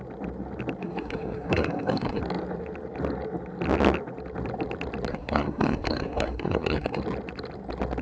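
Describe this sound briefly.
Mountain bike riding along a snowy trail.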